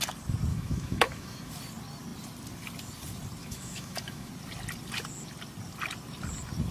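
Hands and bare feet squelching and sloshing in shallow muddy water, with scattered drips and small splashes. The sloshing is louder in the first second and again near the end, and there is a sharp splash about a second in.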